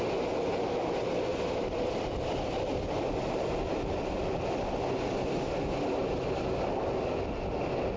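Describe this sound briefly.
Tokyu 8500 series electric train pulling out of the station: its traction motors whine, rising steadily in pitch as it gathers speed, over a continuous rumble of wheels on rail.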